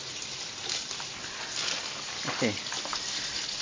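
Steady, faint hiss of water running and splashing in a backyard aquaponics system of fish tank and gravel grow beds, with the water pump just switched back on.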